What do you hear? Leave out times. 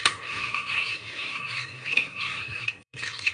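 Whole spices and chillies sizzling in hot oil in a pressure cooker.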